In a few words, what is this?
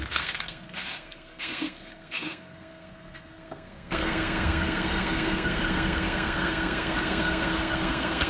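spray can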